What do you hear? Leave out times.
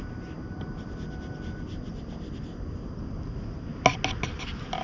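Rubbing and scraping noises close to the microphone over a low wind rumble.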